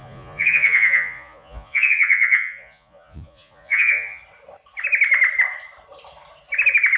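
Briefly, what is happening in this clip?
Yellow-vented bulbul (trucukan) calls, presented as a female's lure call to males.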